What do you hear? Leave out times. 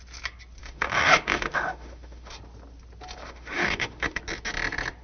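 Foam barrier being slid and pressed into place against a refrigerator's evaporator coil: faint rubbing and scraping of foam.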